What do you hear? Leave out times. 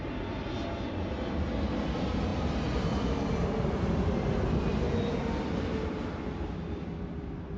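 Boeing 777-300ER's GE90-115B turbofans on landing approach.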